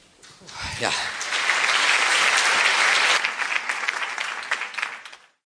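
Audience applauding: the clapping builds about half a second in, holds for a couple of seconds, then fades and breaks off abruptly just before the end.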